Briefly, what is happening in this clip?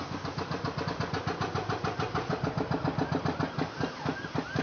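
Steady urban traffic noise.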